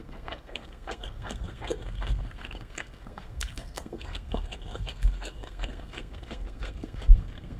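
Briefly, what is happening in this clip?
Close-miked eating: crunching and chewing of fresh lettuce and slurping of bún chả rice vermicelli noodles. Four louder slurps stand out, spread through, with steady small crunches and mouth clicks between.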